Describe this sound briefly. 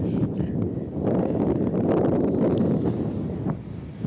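Wind buffeting the phone's microphone in gusts, with road traffic.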